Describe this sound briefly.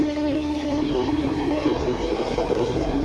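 Express passenger coaches passing at about 120 km/h, wheels running on the rails with a steady rumble and rattle. Over it.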